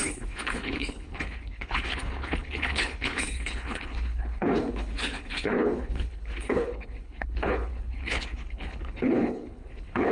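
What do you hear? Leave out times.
Metal striking metal during rail-welding track work.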